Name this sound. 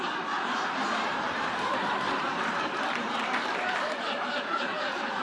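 audience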